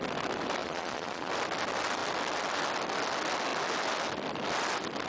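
Storm-force wind, Force 10 to 11, blowing across the microphone as heavy seas break over a cargo ship's bow: a loud, steady rush of noise that swells for about a second near the end.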